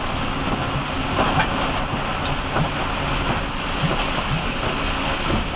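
Cabin noise of a Mercedes-Benz OH 1526 bus driving on a wet road: the steady rumble of its rear-mounted diesel engine under the hiss of tyres on wet tarmac, with a few light clicks.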